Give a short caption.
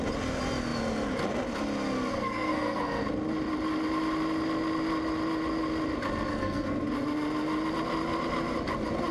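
On board a 1972 Tecno PA123/3 Formula 1 car: its 3-litre Pederzani 180° V12 (flat-12) engine running hard, rising and falling in pitch as the car accelerates and slows.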